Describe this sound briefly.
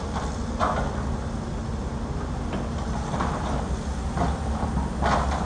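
Caterpillar 320D excavator's diesel engine running steadily while it digs mud.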